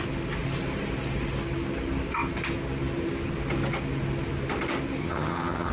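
Laptop keyboard typing: faint scattered key clicks with a few sharper taps, over a steady low room hum. About five seconds in, the background switches to a different quiet room tone with a faint higher hum.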